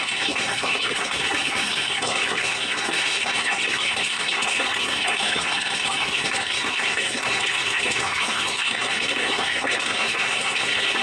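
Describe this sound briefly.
Water in a fish-rearing tank splashing and rushing steadily, a constant hiss of running water with no break.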